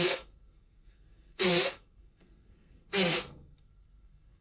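A man's sharp, forceful breaths out, three of them about a second and a half apart, each with a short grunt: the combat breathing of Emei Paida Gong, one breath out with each tensing of the chest and back.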